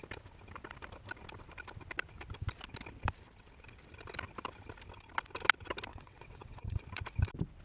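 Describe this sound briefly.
Irregular metallic clicks and knocks as a driveshaft end is handled and fitted at a differential's pinion flange.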